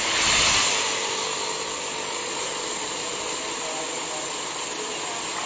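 Steady road traffic noise, an even hiss, swelling briefly about half a second in.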